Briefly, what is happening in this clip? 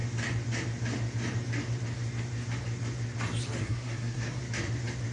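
Home laundry machine running.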